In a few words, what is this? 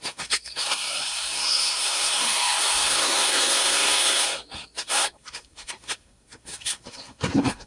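cordless drill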